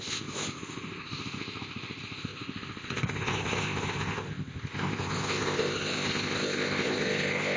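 Small go-kart engine running with a rapid, even putter, then louder and busier from about five seconds in as the kart is driven across the yard.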